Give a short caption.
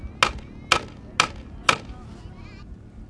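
Hammer blows driving a wooden sign stake into the ground.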